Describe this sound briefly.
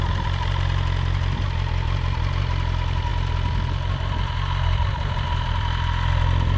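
2020 BMW S1000RR's inline-four engine idling steadily through an Akrapovic slip-on exhaust shortly after a cold start, with a thin steady whine above the engine note.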